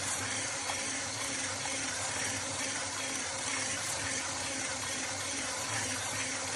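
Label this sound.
hand blender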